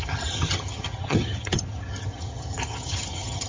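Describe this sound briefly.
Snow being swept off a car window by a mittened hand: a few scattered knocks and soft scrapes.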